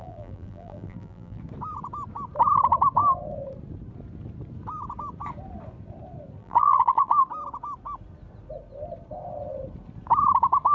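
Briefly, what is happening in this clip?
Zebra dove cooing.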